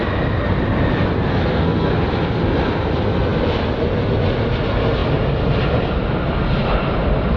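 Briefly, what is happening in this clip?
Boeing VC-25A's four turbofan engines on landing approach: a loud, steady rumble with a high whine that slowly falls in pitch as the jet passes.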